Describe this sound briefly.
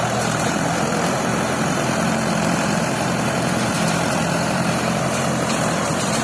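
Trakstar 550 tractor's diesel engine running steadily while it tows and powers a round baler through straw, the engine and the working baler making one continuous mechanical noise.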